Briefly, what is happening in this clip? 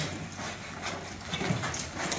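Quarter horse cantering under a rider on the dirt footing of an arena, its hoofbeats thudding in an irregular patter.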